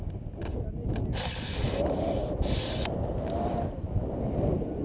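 Wind from the airflow of a paraglider in flight buffeting a handheld action camera's microphone: a steady low rumble, with a few sharp clicks in the first second and a half.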